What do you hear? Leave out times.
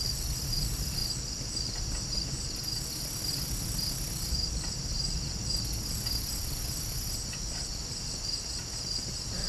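Crickets and other night insects chirping in a fast, steady trill.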